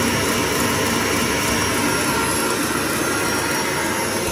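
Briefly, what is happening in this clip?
Electric stand mixer running at full speed with its whisk beating a foam in the bowl, a steady whir.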